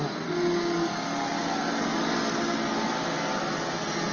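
Many radio-controlled 3D profile model planes hovering together: their motors and propellers drone steadily as one overlapping chorus of several pitches, each drifting a little as the throttles change.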